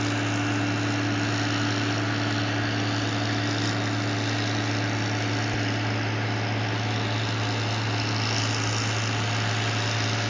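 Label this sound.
mechanical drone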